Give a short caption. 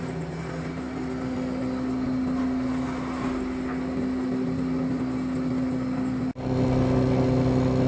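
Horizontal slot-mortising machine's electric motor running with a steady hum while its bit bores a slot in the edge of a wooden door stile.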